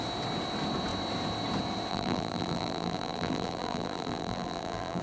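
Small roller coaster train rolling along its steel track, with a steady rumble of wheels on the rails.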